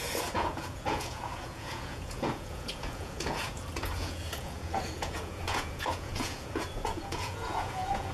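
Instant ramen noodles being slurped and eaten, with short irregular clicks and scrapes of utensils against paper noodle cups.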